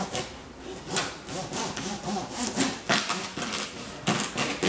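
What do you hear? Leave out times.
A hand saw cutting through a wooden piece in uneven back-and-forth strokes.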